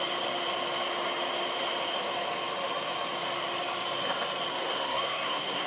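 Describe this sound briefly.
Miyako electric hand mixer running steadily at one even pitch, its beaters whisking cake batter in a stainless steel bowl.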